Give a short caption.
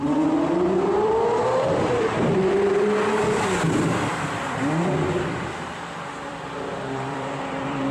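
Supercar engines revving and accelerating in three separate clips, the pitch climbing and falling repeatedly as the throttle is blipped.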